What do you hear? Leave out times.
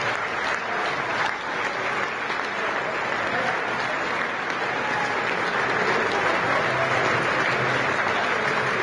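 A crowd applauding steadily, with many people clapping together and voices mixed in.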